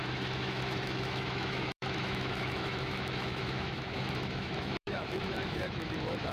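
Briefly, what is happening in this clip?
Engine of a home-built, propeller-driven amphibious craft running steadily as the craft moves on water, a loud engine drone over rushing noise. For much of the time the drone holds one pitch.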